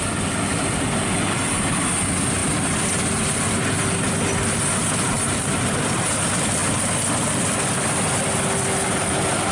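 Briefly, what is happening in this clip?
FMWorld WD102 crawler combine harvester cutting and threshing rice, its engine and machinery running steadily and loudly.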